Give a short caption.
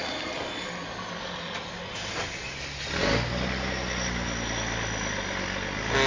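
DAF XF 105 460 lorry with a straight-piped exhaust, its 12.9-litre straight-six engine pulling past, the engine note rising and falling through gear changes.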